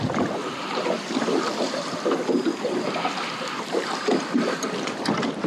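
Sea water lapping and splashing irregularly against a plastic kayak hull on open ocean swell.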